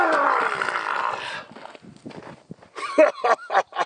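A man's loud roaring yell, about a second and a half long and falling in pitch, as he throws a kick; then a run of short, sharp shouts near the end.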